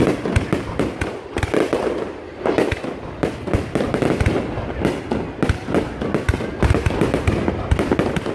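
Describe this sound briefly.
Aerial fireworks display: a dense, continuous barrage of bangs and pops from shells bursting overhead, with louder booms now and then.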